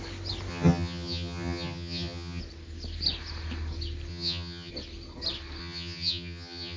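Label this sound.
kitten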